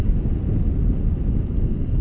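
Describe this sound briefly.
Wind from a tandem paraglider's flight buffeting an action camera's microphone.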